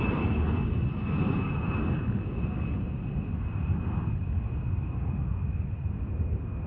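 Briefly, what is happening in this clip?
Jet aircraft engine noise.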